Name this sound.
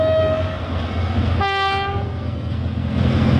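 train horn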